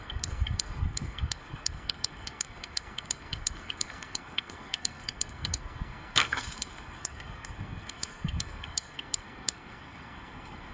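Rapid, irregular light clicks and clinks, several a second, with one louder scraping knock a little past halfway, over a low rumble.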